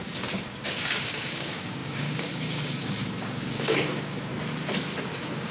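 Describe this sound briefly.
Dry, papery garlic skins rustling and crackling as a hand rummages through whole garlic bulbs in a plastic basket, with the bulbs knocking together and a few sharper clicks.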